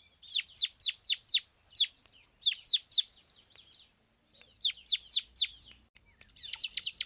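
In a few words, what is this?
prinia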